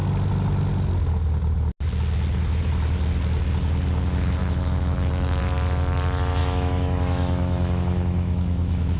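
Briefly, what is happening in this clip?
Light aircraft engine running steadily at idle, close to the microphone.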